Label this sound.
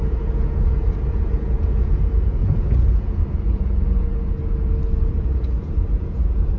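car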